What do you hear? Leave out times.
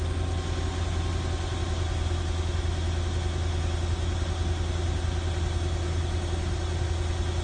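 Mercedes S55 AMG's supercharged 5.4-litre V8 (M113K) idling through its stock exhaust shortly after a cold start.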